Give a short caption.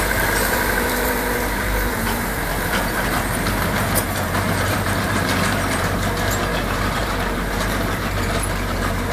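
Heavy diesel engine of earthmoving equipment (dump truck or bulldozer) running steadily, with a low hum and a thin high whine.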